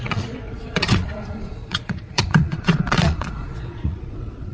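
Irregular plastic clicks and knocks as a Xiaomi Mi Wi-Fi Range Extender Pro and the plugs around it are handled and pushed into a power-strip socket. The loudest knock comes about three seconds in.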